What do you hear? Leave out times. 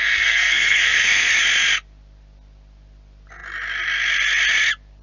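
Barn owl giving two long, harsh screeches.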